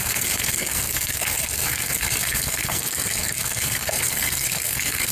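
A stream of rain runoff pouring from above into pond water and splashing steadily, with heavy rain hitting the surface in many small drop splashes.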